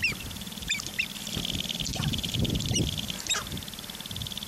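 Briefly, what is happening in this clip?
Sharp-tailed grouse calling.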